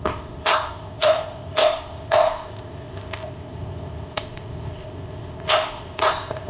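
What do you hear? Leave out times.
Fingertips pressing into a mound of thick slime, squeezing out trapped air.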